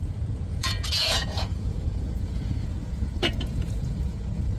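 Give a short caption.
Metal tongs clinking and scraping against a pot now and then as pieces of rabbit and onion rings are turned, about eight sharp clinks spread out.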